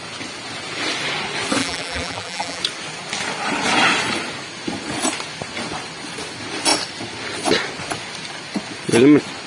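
Rustling of undergrowth with a few sharp, isolated knocks of a machete and a wooden pole being handled; a man's voice starts near the end.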